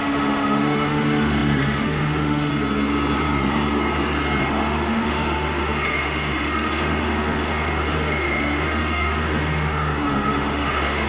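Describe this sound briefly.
Sanitaire SC886 Type E commercial upright vacuum running steadily while being pushed over carpet: a constant motor hum with a high whine.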